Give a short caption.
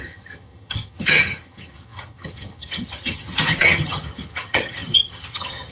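Stainless steel chef's knife and fork clinking and scraping against a plate while slicing pork tenderloin.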